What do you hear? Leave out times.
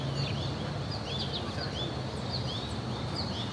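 Outdoor garden ambience: small birds chirping in quick, high, scattered calls over a steady low background rumble.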